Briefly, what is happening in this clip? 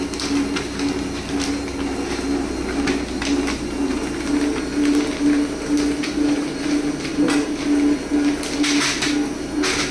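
Continuous band sealer running: a steady motor hum that pulses in an even rhythm. Crackles of plastic pouches being fed through and sealed sound over it.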